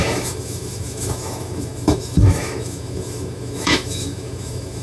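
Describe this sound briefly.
Thin wooden rolling pin rolling out a ball of samosa dough on a laminate countertop.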